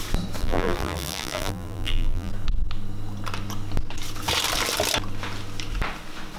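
Close rustling and crinkling of a paper bag and the plastic bag of grapes inside it being handled, in bursts about a second in, around five seconds and near the end, with sharp clicks and knocks in between.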